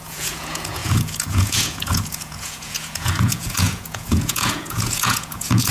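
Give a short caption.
Irregular small clicks, taps and crinkling of hand tools and phone parts being handled during a phone back-glass repair.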